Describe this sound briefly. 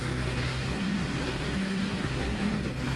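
Trailer-mounted leaf vacuum running steadily, its engine and fan giving a constant loud drone with a rush of air as the hose sucks up leaves. A slow, regular throb runs through the drone.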